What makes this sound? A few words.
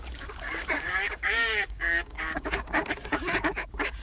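duck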